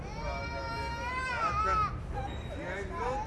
Den Haag, Nederlands - Den Haag station
Den Haag station. One person playing the station piano.